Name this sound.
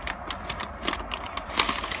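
paper bag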